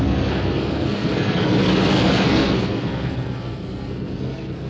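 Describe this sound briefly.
Car engines running as vehicles drive by at night, with a steady low hum.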